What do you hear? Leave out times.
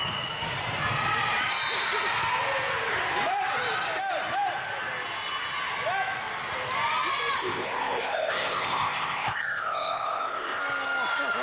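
Sneakers squeaking on a hardwood volleyball court, short squeaks over and over, with the occasional sharp smack of the ball being hit. Voices of players and onlookers run throughout in a large, reverberant gym.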